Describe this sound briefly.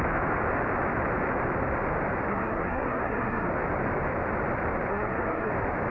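Steady hiss of static on a radio voice loop with no one speaking.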